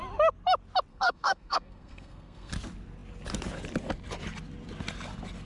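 A bird calls a quick run of about six sharp notes, each sweeping down in pitch, about four a second. Scattered light clicks and knocks follow.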